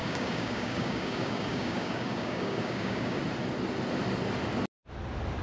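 Steady rushing of water and wind around a Leopard 45 sailing catamaran surfing downwind at about 14 knots. It cuts off abruptly near the end.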